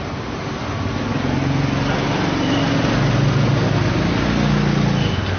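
City street traffic noise, with a vehicle engine running close by that grows louder through the middle and then eases off. A few short high chirps are heard near the end.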